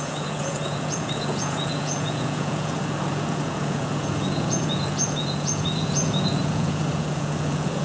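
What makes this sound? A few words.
RC truck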